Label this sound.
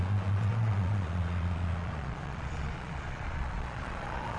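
background hum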